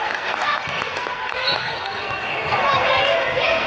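Volleyballs being hit and bouncing in an echoing gym: many sharp knocks, several a second, over a steady hum of crowd chatter and distant voices, with a few brief high squeaks in the middle.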